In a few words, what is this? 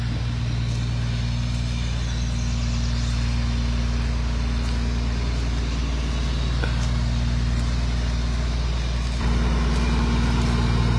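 truck engine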